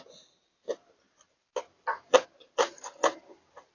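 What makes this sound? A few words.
eating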